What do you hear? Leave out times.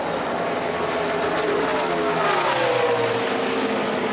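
A pack of NASCAR Nationwide Series stock cars' V8 engines running at racing speed.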